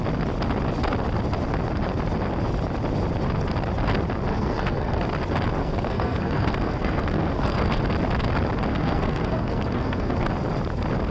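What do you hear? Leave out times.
Strong wind buffeting the microphone over the steady running noise of a moving train, with scattered clicks.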